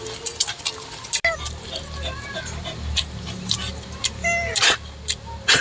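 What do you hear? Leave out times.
Close mouth sounds of eating with the hands: sharp clicks and smacks of chewing.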